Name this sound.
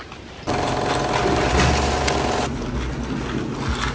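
café sounds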